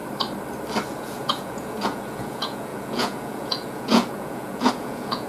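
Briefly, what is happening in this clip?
Mouth sounds of someone chewing noodles.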